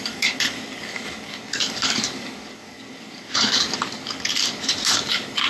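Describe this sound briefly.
Scissors snipping through a folded double layer of paper in short, irregular cuts.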